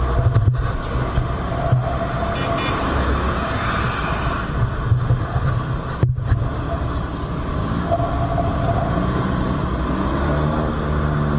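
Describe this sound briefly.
Motorcycle engine running while riding on the road.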